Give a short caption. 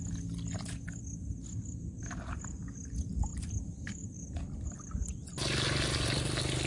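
Hands sloshing and lifting grasshoppers in a plastic bowl of water, with water trickling and dripping and scattered wet clicks.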